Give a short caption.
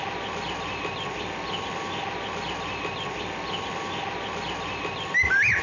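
Songbirds calling.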